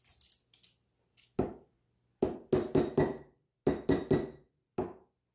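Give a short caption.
A glass jar of coconut oil with a metal screw lid handled in the hands.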